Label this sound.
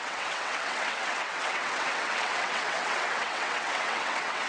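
audience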